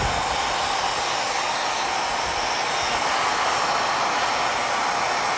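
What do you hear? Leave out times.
Handheld hair dryer blowing steadily at a constant pitch, drying fresh paint.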